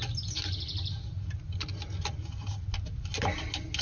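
A small bird's quick chirping trill about half a second in, over scattered light clicks and taps of hand work on the brake cable and its metal fittings, with a steady low hum underneath.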